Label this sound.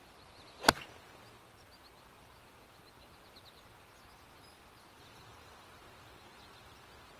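golf shot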